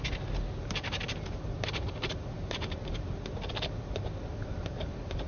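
A scratch-off lottery ticket being scratched: a run of short, irregular scraping strokes over a low steady hum.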